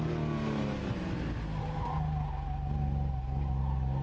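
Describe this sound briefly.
Lancia Aurelia B20GT's V6 engine heard from inside the cabin, driven hard.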